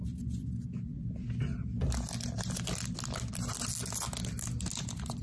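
Foil booster pack wrapper crinkling and tearing open in the hands: a dense run of sharp crackles starting about two seconds in.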